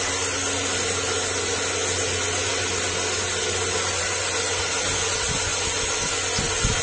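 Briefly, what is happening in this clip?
Steady, unchanging hiss with a low hum, like a small motor running.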